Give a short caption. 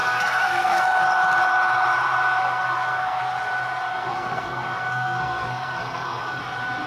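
Sound decoder of an H0 model Taurus electric locomotive playing its running sound through the model's small speaker.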